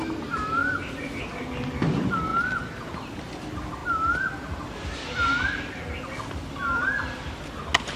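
A bird calling over and over, a short rising-and-falling whistle repeated every second or two. There is a single sharp click near the end.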